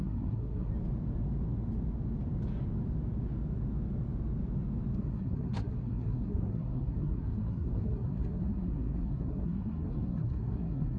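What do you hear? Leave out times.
Steady low rumble of an Airbus A330-300's economy cabin in cruise flight: engine and airflow noise, with a few faint clicks.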